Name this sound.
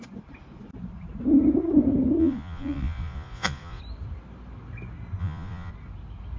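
golf club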